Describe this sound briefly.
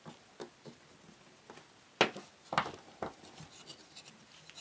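Scattered small clicks, scrapes and knocks of hands working a replacement electrical plug, its wires and a multi-tool on a metal tabletop.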